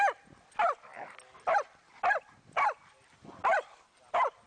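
A dog barking repeatedly, about eight short, sharp barks at uneven intervals. It is jealous barking at other dogs playing with its companion.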